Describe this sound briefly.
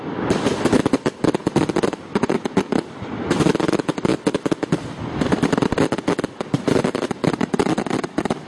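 Aerial fireworks display: a dense, continuous run of bangs and crackling shell bursts, swelling and easing in loudness.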